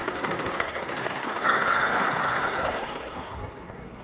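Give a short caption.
Gas-fired gauge 1 live steam tank locomotive running on garden railway track.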